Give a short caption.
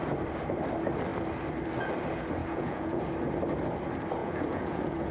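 Inside a 115 series electric train running at steady speed: a constant whine from the traction motors over the steady rumble of wheels on rail.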